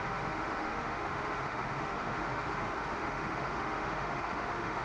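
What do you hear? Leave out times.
International DT466 inline-six turbo diesel running steadily at idle while it powers the hydraulics that lower the dump body and swing the plow blade.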